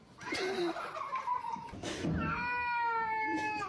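A domestic cat yowling: one long, drawn-out caterwaul in the second half, its pitch sliding slightly down. A sudden loud noise comes about half a second in, before the call.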